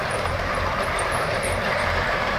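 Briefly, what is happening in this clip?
00 gauge model train running on the track: a steady whirring rumble of the motor and wheels on the rails, with faint light ticks over it.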